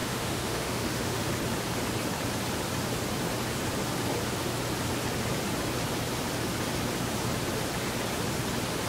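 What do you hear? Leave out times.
Steady faint hiss with a low, even hum underneath: room tone and recording noise, with no distinct sounds standing out.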